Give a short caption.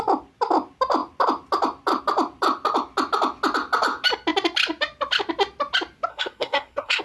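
Chukar partridge calling.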